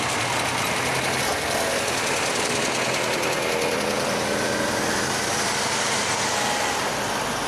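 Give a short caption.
Classic cars driving past one after another at low speed, engines running and tyres on asphalt, the sound swelling as each car goes by.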